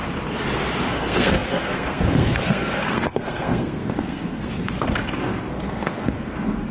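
Skate blades scraping and carving on rink ice, with one sharp knock about two and a half seconds in and a few lighter clicks later.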